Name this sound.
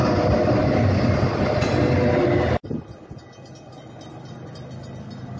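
freight train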